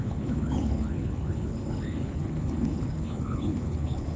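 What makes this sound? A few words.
animal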